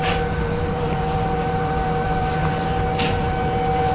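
Steady electrical hum in an airliner cabin: a low drone under a few clear, unchanging whining tones, with two brief faint brushing noises about a quarter second and three seconds in.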